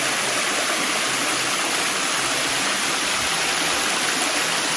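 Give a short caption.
Rocky woodland creek rushing over small cascades and waterfalls: a steady, even rush of water.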